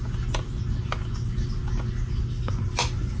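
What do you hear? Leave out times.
Light clicks and ticks of a small screwdriver and screw against the metal case of an SWR/watt meter as a bottom screw is driven in.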